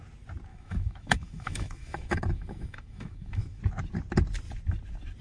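Irregular clicks, taps and fumbling of a wiring connector being worked onto the back of a blower-motor final stage resistor behind the dashboard, with one sharp click about a second in.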